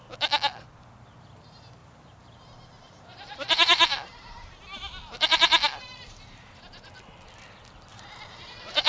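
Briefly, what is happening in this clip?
A string of animal calls.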